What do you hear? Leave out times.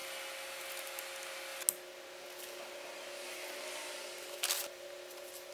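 Steady kitchen hum with two held tones, broken by a handful of sharp clicks and taps while batter is piped onto a tray.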